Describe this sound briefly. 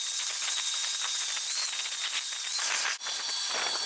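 Steel file rasping in repeated strokes across the cut end of a piece of railroad track rail.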